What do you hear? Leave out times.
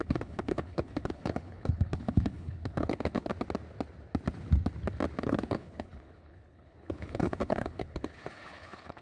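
Aerial firework shells bursting in a steady barrage.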